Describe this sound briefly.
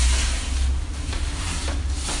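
Paintbrush brushing primer onto a bed frame's molding: a series of soft swishing strokes.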